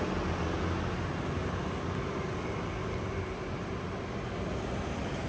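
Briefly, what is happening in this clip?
Street traffic.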